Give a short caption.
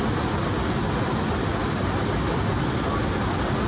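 SEPTA Silverliner IV electric multiple-unit cars rolling slowly past at close range: a steady rumble of wheels on rail.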